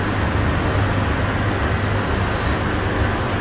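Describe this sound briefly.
Steady room noise: an even hiss with a low hum underneath, no other events.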